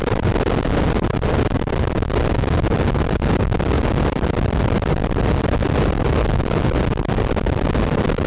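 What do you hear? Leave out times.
Motor scooter riding steadily along the road: a constant loud engine drone mixed with wind and road noise, with no break or change.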